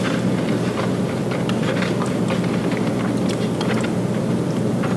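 Fingers mixing Ultracal 30 gypsum cement and water in a plastic mixing cup, breaking up clumps: a stream of small irregular wet clicks and ticks.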